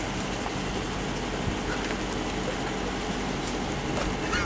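Steady outdoor background noise with a low, even hum underneath, and a brief faint voice near the end.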